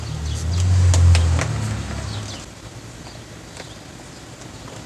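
A passing motor vehicle's engine rumbles low, swells about a second in, then fades away after about two and a half seconds. A few light clicks and taps of a plastic motorcycle fairing being handled and fitted come through it, one sharper click near the end.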